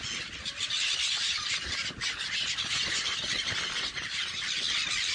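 A large flock of black-headed gulls calling all at once, a dense chorus of shrill squealing cries that swells about half a second in, typical of gulls crowding in to be fed.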